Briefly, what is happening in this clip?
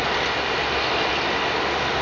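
A steady, even mechanical drone from a distant engine, with a faint high whine in it and no beat or rhythm.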